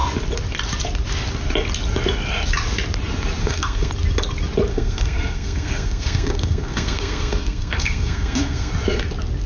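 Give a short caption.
Close-miked wet mouth sounds of a chocolate lollipop dipped in whipped cream being licked and sucked: irregular smacks, clicks and slurps.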